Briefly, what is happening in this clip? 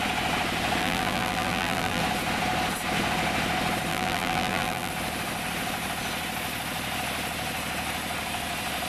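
Sawmill band saw running and cutting teak timber lengthwise, driven by a stationary engine.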